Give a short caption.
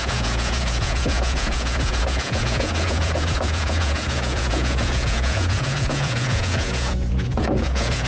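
Dry hand-sanding of a primered Suzuki Hayabusa fairing panel with a sponge sanding block.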